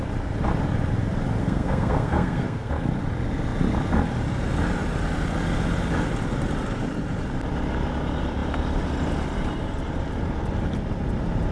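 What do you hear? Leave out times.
Yamaha motorcycle running steadily at low road speed, heard from the rider's seat, with a low rumble of wind over the microphone.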